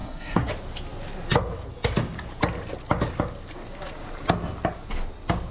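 Butcher's knife striking a wooden log chopping block as goat meat is cut: an irregular run of sharp knocks, about two a second, some in quick pairs.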